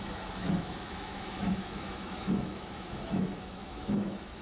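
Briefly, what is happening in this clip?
GWR Castle Class steam locomotive pulling away with its train: a steady hiss of steam and running noise.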